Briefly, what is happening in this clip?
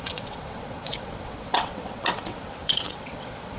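Light, scattered clicks and knocks of cut onion pieces being put into a vegetable chopper, a dozen or so at irregular intervals.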